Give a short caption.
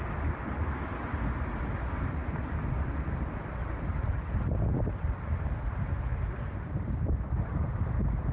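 Metro train running along the track, a motor whine falling in pitch as it slows.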